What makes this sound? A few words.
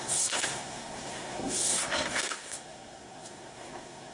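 book pages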